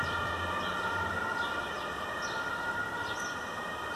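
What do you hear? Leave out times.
A siren sounding and slowly fading, over a low rumble.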